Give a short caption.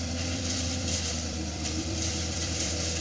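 Caterpillar wheel loader's diesel engine running under load, its pitch rising and falling as it works.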